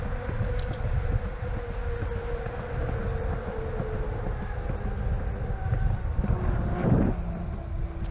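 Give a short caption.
Electric skateboard rolling along pavement on 120 mm wheels: a steady rumble with wind buffeting the microphone.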